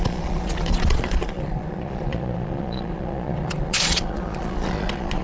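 Camera shutter of a FUJIFILM X100V clicking about a second in, over a steady low hum. A short hiss follows about four seconds in, and there are two brief beeps near the end.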